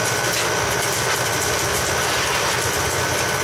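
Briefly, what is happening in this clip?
Steady mechanical hum with a constant faint high whine, and a couple of faint light clicks.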